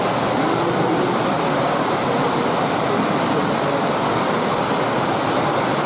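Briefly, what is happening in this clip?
Water churning and splashing steadily in a large fish tank, a continuous, unbroken rushing noise.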